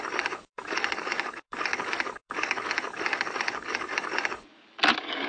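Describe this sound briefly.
Rapid mechanical clattering, an even run of fast clicks broken by a few sudden short dropouts.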